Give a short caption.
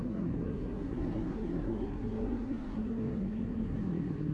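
Honda CBR500R's parallel-twin engine pulling away and accelerating through the gears, its pitch climbing in each gear and dropping at each upshift.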